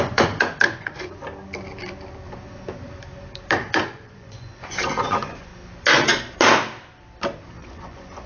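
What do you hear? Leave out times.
Scattered metal clicks and clinks, some in quick clusters, of hand tools working a C-clip off a Toro Personal Pace mower's drive wheel and taking apart the wheel's ratchet gear.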